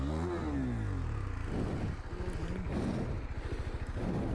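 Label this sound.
motorcycle engine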